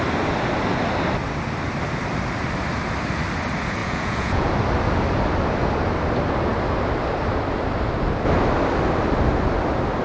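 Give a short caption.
Steady rushing outdoor noise, spliced from several short clips so that its level jumps at each cut.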